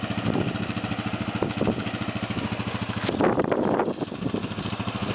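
ATV engine running at low revs under load as the quad crawls up a steep rocky trail, with a steady pulsing beat. A louder, brief burst of noise comes about three seconds in.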